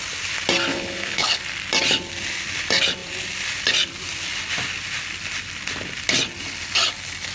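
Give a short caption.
Fried rice sizzling in a hot wok while a metal spatula stirs and tosses it, scraping and knocking against the pan many times.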